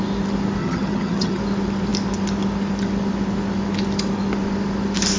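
Tasting a sip of water: small wet mouth clicks and lip smacks, with a short breath about five seconds in, over a steady low hum.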